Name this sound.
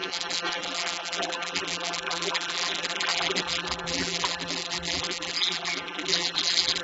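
wind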